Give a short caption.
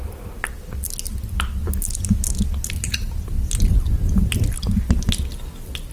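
Close-miked wet mouth sounds for ASMR spit painting: irregular sticky saliva clicks and smacks as fingers touch the lips.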